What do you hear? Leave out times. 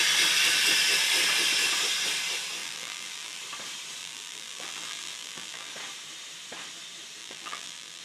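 Avonside 0-4-0 saddle tank steam locomotive, GWR No. 1340 Trojan, pulling away with a train of coaches.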